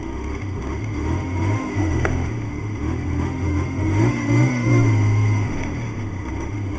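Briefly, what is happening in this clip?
Kawasaki dirt bike engine idling quietly, with a few sharp clunks and short blips of throttle.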